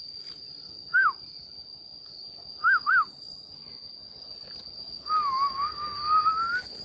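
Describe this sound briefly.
Short whistled notes, some rising and falling, come about a dozen times in scattered groups over a steady high insect drone.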